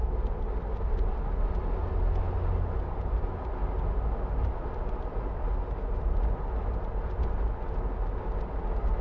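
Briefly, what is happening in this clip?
Jeep Wrangler Unlimited Overland 4x4 driving at a steady cruise, with its engine running under a heavy, even rumble of tyre and road noise.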